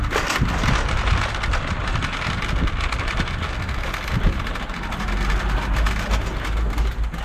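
Plastic shopping trolley rolling and rattling over paving, with wind rumbling on the microphone.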